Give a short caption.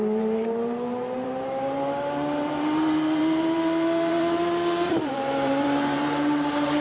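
Car engine accelerating hard.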